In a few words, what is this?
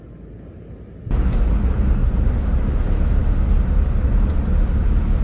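car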